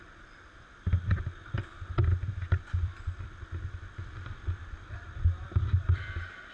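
Handling noise on the kart-mounted camera: a run of irregular low thuds and sharp knocks, as if the mount is bumped and the camera shifted. It starts about half a second in and stops shortly before the end.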